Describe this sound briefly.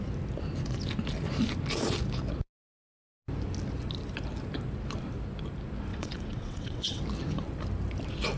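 Close-up mouth sounds of a man eating rice and fish in coconut-milk gravy by hand: chewing with scattered small wet clicks and smacks.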